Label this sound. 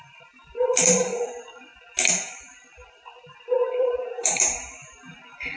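computer mouse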